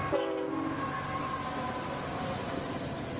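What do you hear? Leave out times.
A freight locomotive's multi-chime air horn sounds in several blasts.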